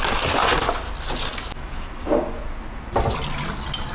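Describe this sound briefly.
Kitchen mixer tap running into a stainless steel sink while a glass vase is rinsed under it.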